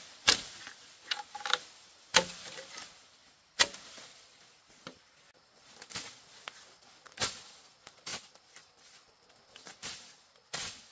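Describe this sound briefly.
Sharp, irregular cracks and knocks of a blade chopping at woody stalks such as bamboo, some coming in quick runs.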